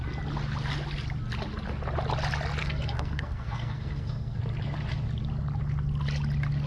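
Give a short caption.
Kayak paddle strokes in calm water, the blades dipping and splashing with trickling drips, over a steady low hum.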